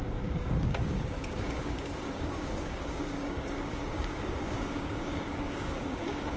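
Low rumble of wind on the microphone and road noise from a bicycle being ridden, with a faint steady hum and a few light clicks.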